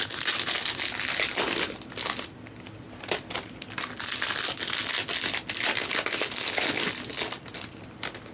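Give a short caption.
Foil trading-card pack wrappers, 2023 Panini Prizm WNBA hobby packs, being torn open and crinkled.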